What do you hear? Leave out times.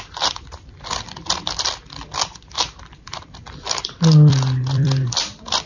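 A plastic 5x5x5 Rubik's cube being turned by hand.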